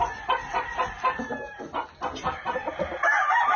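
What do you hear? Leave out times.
Gamecock roosters crowing several times over a steady run of rapid clucking from the flock.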